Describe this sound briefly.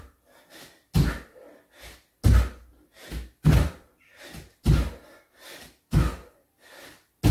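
Bare feet landing on the floor during squat jumps, forward and back.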